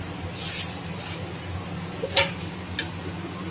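A white ceramic plate being handled over a plastic sheet, with a sharp clink about two seconds in, a few lighter clicks, and a brief soft rustle about half a second in. A steady low hum runs underneath.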